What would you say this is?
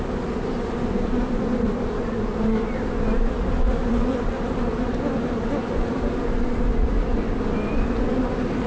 Soundscapes > Nature
Very close to the beehive... Only got one stitch :-) "sum, sum, sum" Some birds in the background.